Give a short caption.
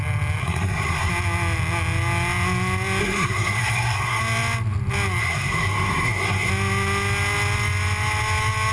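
Ford Fiesta XR2's four-cylinder engine pulling hard on a sprint track, its pitch climbing again and again as it accelerates.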